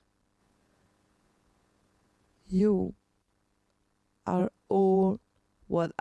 Speech > Solo speech
Vocal - I Thank You For Being You
For free. Thank you very much for YOUR attention.
american, english, female, speak, talk, vocal, voice